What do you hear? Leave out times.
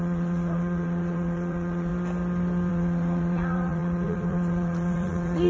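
A steady electrical hum made of several constant tones.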